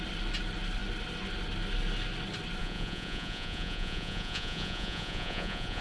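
Steady machine hum with a faint tick about every two seconds.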